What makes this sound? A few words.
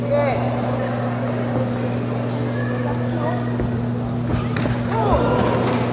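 crowd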